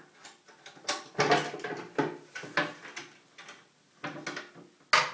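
Irregular hard plastic knocks and clatters, about half a dozen sharp ones, as a bidet attachment plate is handled and held in place over the bolt holes of a ceramic toilet.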